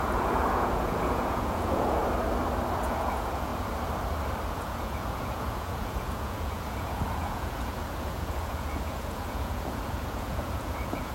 Soundscapes > Nature
Frogs, cows , road on January Sunday 01/16/2022
sound of frogs and cows
cows, field-recording, winter, frogs